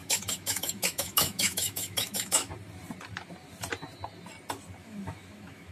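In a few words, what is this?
spoon and bowl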